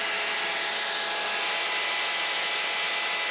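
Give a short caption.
Helicopter heard from inside the cabin in flight: its engine and rotor make a steady whine of several fixed tones over a loud, constant rushing hiss.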